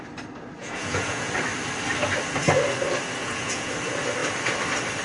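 Kitchen tap turned on about a second in, water running steadily into the sink with a hiss to rinse food, then shut off suddenly just before the end.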